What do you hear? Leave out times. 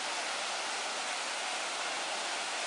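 Large tiered waterfall pouring over rock ledges: a steady, unbroken rush of falling water.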